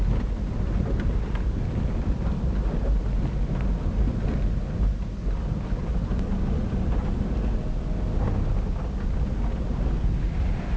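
Land Rover Defender driving over a rough dirt track, heard from inside the cab: a steady low engine and road rumble with scattered knocks and rattles. Near the end a hiss rises.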